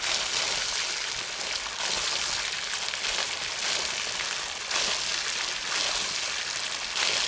north east from Funchal - water pipe
water spewing forcefully form a plastic pipe.
Funchal, Portugal, 6 May 2015, ~12:00